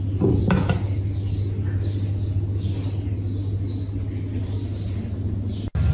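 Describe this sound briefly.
Midea induction cooktop humming under a pot of water heating at power 1800.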